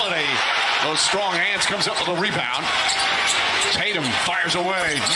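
Television broadcast sound of a basketball game: a basketball being dribbled on the hardwood court amid arena crowd noise, under a commentator's play-by-play.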